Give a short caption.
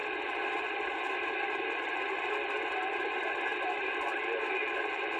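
Steady hiss of band noise from an AnyTone AT-6666 radio's speaker on receive, with no voice getting through. The distant skip station has faded out under the noise as conditions change.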